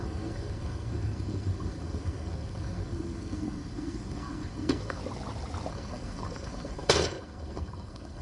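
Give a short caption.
Beef curry boiling hard in a pot, the meat bubbling in the water it has released.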